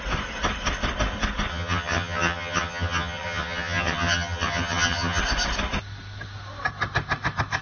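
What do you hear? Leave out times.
Mortising machine cutting a slot into a wooden block: a loud, busy mechanical run with rapid clatter as the cutter chews through the wood.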